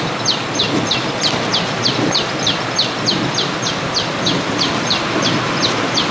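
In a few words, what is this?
animal calls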